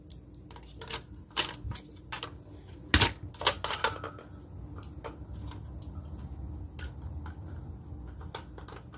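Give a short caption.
Scattered light clicks and small metallic knocks of a screwdriver and metal parts being handled as the last screw holding a DVR's hard drive is taken out.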